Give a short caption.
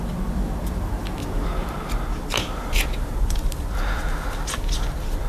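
Scattered light clicks, taps and rubbing of small metal and plastic parts as an RC buggy's coil-over shock absorber is taken apart by hand.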